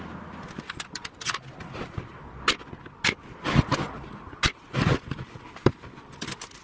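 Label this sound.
workshop tools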